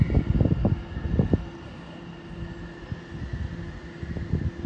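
Wind buffeting the microphone in uneven gusts, heaviest in the first second and a half, over a faint steady whine.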